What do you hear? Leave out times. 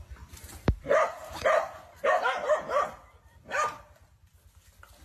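Dogs barking in short, loud bursts at a snake they are confronting, about five barks in all, with a sharp knock just before the first.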